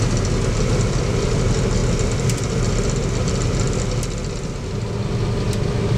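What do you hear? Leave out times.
John Deere combine harvesting soybeans, heard from inside the cab.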